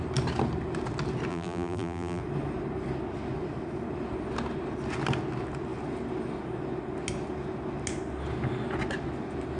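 Plastic tubes of lipstick-shaped candy clicking and tapping against each other and the cardboard box as they are handled, a handful of sharp clicks with the loudest about halfway through, over a steady low hum.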